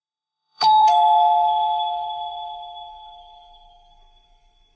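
Two-note 'ding-dong' chime, like a doorbell, struck about a second in, the second note lower, both ringing out and fading away over about four seconds.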